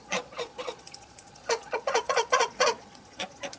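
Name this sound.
goose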